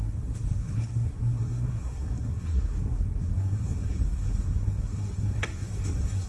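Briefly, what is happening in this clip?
Semi truck's diesel engine running steadily at idle, heard up close beside its vertical exhaust stack and muffler.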